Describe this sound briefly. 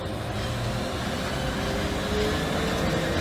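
ÖBB class 1144 thyristor-controlled electric locomotive passing close by with its train, its motor whine rising in pitch as it grows louder over the rumble of the train.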